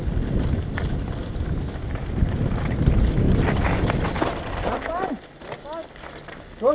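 Downhill mountain bike descending a rough gravel trail: wind buffeting a helmet-mounted microphone over the rumble and rattle of tyres and suspension on loose dirt. The noise drops off about five seconds in as the bike slows.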